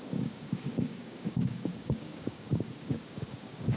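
A series of soft, low thumps at an uneven pace, roughly two a second.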